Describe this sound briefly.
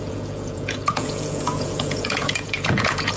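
Water trickling and dripping in irregular bursts of small crackly drops and bubbles, over a steady low hum.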